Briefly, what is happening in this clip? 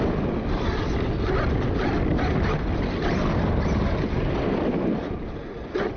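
Traxxas E-Revo 2 RC monster truck driving fast over city pavement, heard from a camera mounted on the truck itself: constant tyre, drivetrain and chassis noise with many irregular knocks from bumps.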